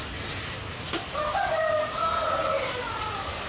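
A rooster crowing once, a long call of nearly two seconds starting about a second in. Underneath is the steady sizzle of food frying in a wok, with a metal spatula clicking against the pan.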